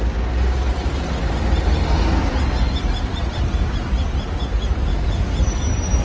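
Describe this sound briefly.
Street traffic.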